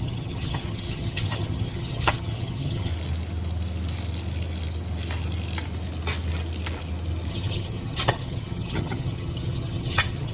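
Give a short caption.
Tap water running into a steel pot of rice while hands swirl and rub the wet grains: a steady hiss with many small scattered clicks and splashes, over a steady low hum.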